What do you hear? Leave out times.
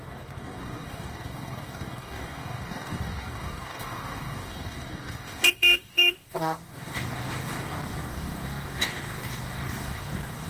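Road traffic with a motorcycle engine running steadily, its pitch slowly rising and falling.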